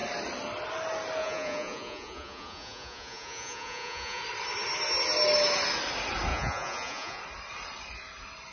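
Electric ducted-fan RC model jets whining at high power as one takes off and passes close. The whine swells to its loudest about five and a half to six and a half seconds in, its pitch sliding as the jet goes by, then fades.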